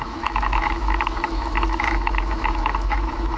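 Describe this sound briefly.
A bicycle ridden over asphalt and footpath, heard through a handlebar-mounted action camera: a steady low wind rumble on the microphone, tyre noise, and constant small rattles and clicks.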